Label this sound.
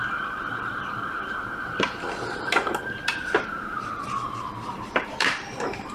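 handling noise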